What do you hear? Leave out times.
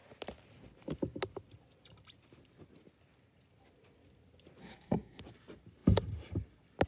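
Irregular knocks, taps and rubbing from a phone being handled against a window frame and glass.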